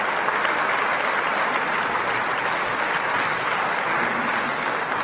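Audience applauding: a dense, steady patter of clapping that eases off slightly near the end.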